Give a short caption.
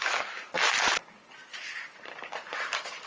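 Small clear plastic packaging bags crinkling and rustling in irregular bursts as they are handled and filled one by one.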